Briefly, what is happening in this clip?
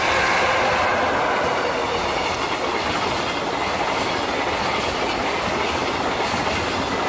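Long container freight train rolling past at speed.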